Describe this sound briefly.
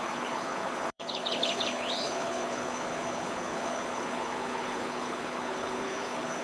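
Outdoor ambience: a steady hiss with a faint hum, and a short high trill that comes back several times.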